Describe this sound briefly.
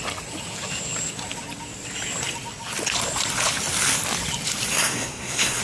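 Outdoor ambience with scattered sharp clicks and taps.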